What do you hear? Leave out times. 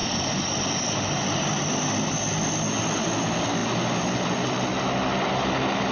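Lockheed Hercules's Allison turboprop engines running on the ground during engine startup, propellers turning. A high turbine whine rises slowly in pitch through most of the stretch as an engine spools up, over steady propeller and engine noise.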